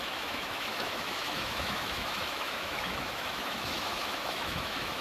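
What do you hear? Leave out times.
Shallow creek water rushing and burbling over rocks in a riffle: a steady, unbroken water noise.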